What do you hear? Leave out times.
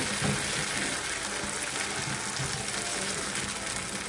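Carrot, onion and tomato sizzling in oil in a frying pan as they are stirred with a spoon, a steady hiss with small scrapes and knocks of the spoon.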